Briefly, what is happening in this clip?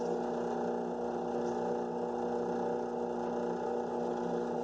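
Benchtop drill press running at a steady pitch, its motor hum holding even while a 5/32-inch bit drills pilot holes in a rough cedar picket.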